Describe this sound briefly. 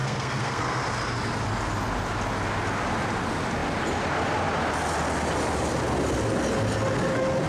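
A tram running on a street track, its wheels rumbling over the rails, mixed with road traffic.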